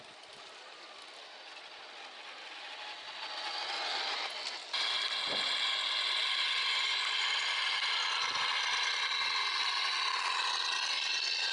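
Radio-controlled scale model trucks driving toward the camera: a steady high-pitched mechanical whine with rattling that grows louder, jumping up sharply about four and a half seconds in.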